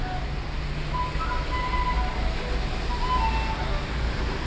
Washington DC, E St NW, Flutist
USA, Virginia, Washington DC, Flutist, Coltrane, My favorite things, Door, Road traffic, Binaural
DC, USA, 16 November 2011